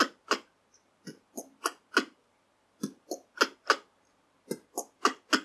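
Beatboxed combo of kick drum, outward K snare and double rimshot (B-k-K-K) performed slowly by mouth. Each pass is four sharp clicks about a quarter second apart, repeated about three times with short gaps between.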